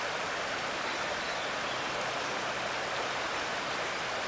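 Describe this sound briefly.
Stream water running over a shallow gravel riffle, a steady rushing hiss, with a few faint high chirps.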